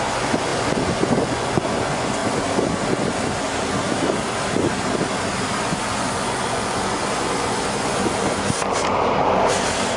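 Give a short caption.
Marine engine of a 2012 Monterey M3 (a MerCruiser MAG) running steadily, heard up close from the open engine bay, with an even hiss over it.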